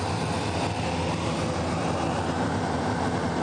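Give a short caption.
Cabin noise of a propeller aircraft in cruise flight: the steady drone of the engine and propeller with rushing airflow, a low even hum under a broad hiss.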